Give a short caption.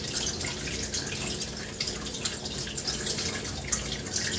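Aquarium water trickling and splashing: a steady, dense patter of small drips over a faint low hum.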